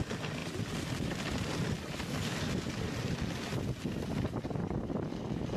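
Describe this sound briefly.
A dog sled moving fast over snow: a steady scraping rush of the runners and wind buffeting the microphone.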